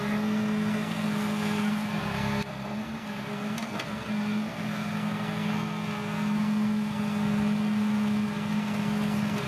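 Ecolog 574E forwarder's diesel engine running steadily under the load of its hydraulic crane, a strong low hum that wavers briefly near the middle. A few faint clicks come about three and a half seconds in.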